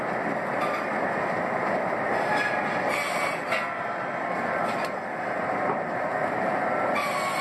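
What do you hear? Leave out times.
Steam sawmill machinery running.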